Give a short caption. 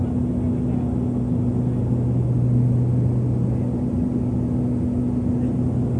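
Cabin noise of a Harbin Y-12E's twin turboprop engines and propellers in descent on approach to land: a loud, steady propeller drone, a low hum with an overtone above it, over rushing air.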